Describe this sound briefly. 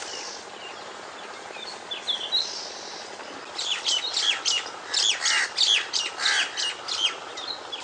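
Birds chirping and calling over steady outdoor background noise.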